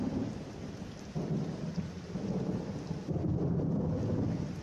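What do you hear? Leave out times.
Heavy downpour hissing steadily on paving, with rolling thunder.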